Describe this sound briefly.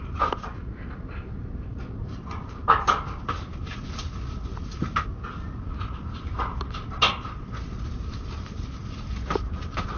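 Scattered light clicks and knocks of steel shelving parts being handled and fitted together, over a faint steady high-pitched hum.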